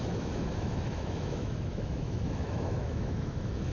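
Small waves breaking and washing up a sandy beach, with wind buffeting the microphone in a steady low rumble.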